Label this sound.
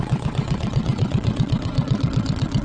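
boat engine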